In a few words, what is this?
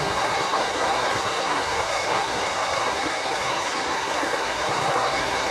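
freight train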